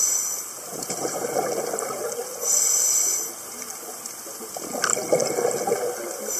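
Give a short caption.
A scuba diver breathing through a regulator underwater. Each breath gives a short hiss on inhaling.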